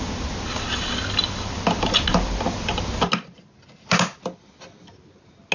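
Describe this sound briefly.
Large plastic toy building bricks clicking and knocking as they are handled and pressed together: scattered single clicks.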